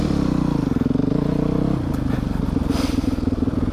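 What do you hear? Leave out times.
Enduro motorcycle engine running while ridden, the revs rising and falling repeatedly.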